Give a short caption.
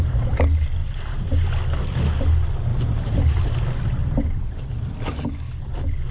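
Wind buffeting the microphone with a heavy, fluttering rumble as a small sailing dinghy moves through chop, with water rushing and splashing along the hull.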